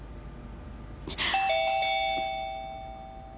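Two-tone doorbell chime ringing a ding-dong, a higher note then a lower a half, about one seconds in, the notes ringing out and fading over about two seconds.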